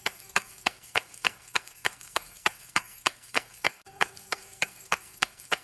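A steady train of sharp, evenly spaced clicks, about three a second, like a metronome beat, with a brief dropout a little past the middle.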